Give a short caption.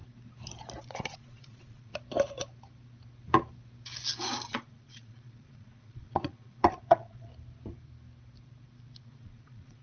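Store-bought fudge slime being poked, squeezed and pulled by hand, giving irregular sticky clicks and crackling squishes.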